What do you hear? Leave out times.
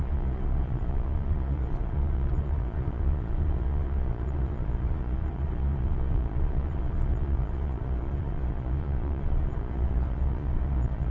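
Steady low rumble of road and engine noise inside the cabin of a moving Maruti Suzuki Baleno.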